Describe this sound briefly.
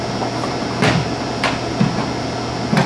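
Irregular metallic clinks and taps of an adjustable wrench on the brass quick-connect fittings as the mini-split line-set nuts are threaded onto the outdoor unit's service valves.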